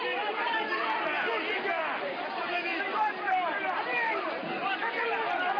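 A crowd of many voices talking and shouting over one another, with no single voice standing out.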